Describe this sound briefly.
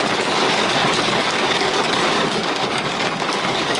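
Torrential rain falling in a loud, steady, unbroken hiss.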